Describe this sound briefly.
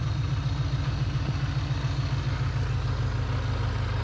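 Supercharged V8 of a Roush JackHammer Mustang.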